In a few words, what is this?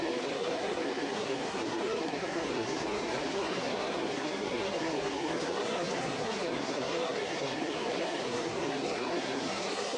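freight train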